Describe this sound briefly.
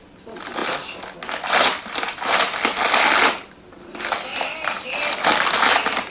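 Newspaper crinkling and rustling in irregular bursts as a border collie puppy mouths, shakes and tears at the sheets.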